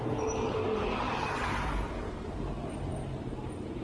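Street traffic noise heard from a moving bicycle: a steady rumble of road traffic, swelling from about half a second in as a vehicle goes by, then settling back.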